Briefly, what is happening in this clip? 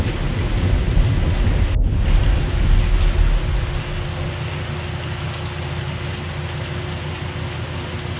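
Steady tropical rain falling.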